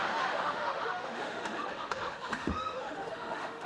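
Studio audience laughing after a punchline, loudest at the start and dying down over the first couple of seconds.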